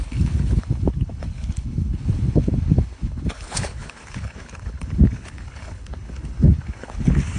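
Irregular low rumbling with a few soft thumps: wind and handling noise on a handheld phone's microphone outdoors.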